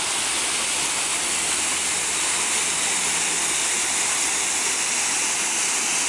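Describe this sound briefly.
Waterfall running low, a thin stream of water falling down a rock face and splashing into a pool below: a steady, even hiss of falling water.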